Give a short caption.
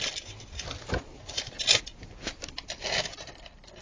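Road bike chain being handled and fed back through the rear derailleur's jockey wheels.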